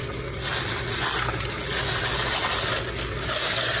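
Tissue paper rustling and crinkling as it is unfolded and pulled open by hand, with a couple of sharper crackles.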